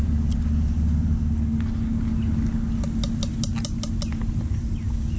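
A steady low motor hum, with a quick run of sharp clicks just past the middle.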